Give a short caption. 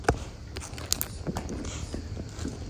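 Scattered light clicks and taps from drawing a graph.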